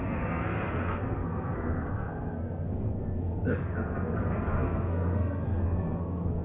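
Inside a Volgabus-5270.E0 electric bus on the move: steady tyre and road noise with a low, even hum, and a single brief knock about three and a half seconds in.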